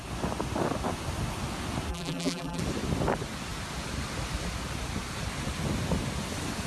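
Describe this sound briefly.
Strong storm wind gusting and buffeting the phone's microphone, with breaking surf underneath.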